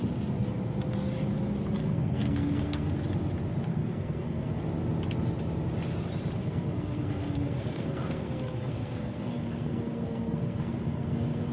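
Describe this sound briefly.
Ride-along sound from inside a highway coach on the move: a steady low engine and road rumble, with the engine's pitch rising and falling as the bus speeds up and slows. Small interior rattles and clicks come now and then.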